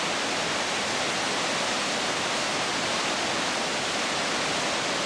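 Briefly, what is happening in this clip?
Waterfall on the Yellowstone River plunging over its rock lip: a loud, steady, unchanging rush of falling water.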